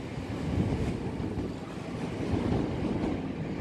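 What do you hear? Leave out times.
An 8000-series electric train departing a station. Its motors whine upward in pitch as it accelerates, over building wheel-and-rail noise and the clatter of the cars running past.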